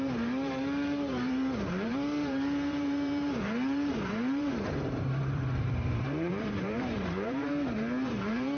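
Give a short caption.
Polaris mountain snowmobile's two-stroke engine running hard through deep powder, held at high revs with the throttle eased off and reapplied over and over, so the pitch keeps dipping and climbing back.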